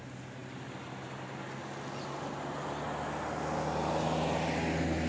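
A motor vehicle's engine hum, low and steady, growing louder over the second half and peaking near the end as a vehicle passes on the road.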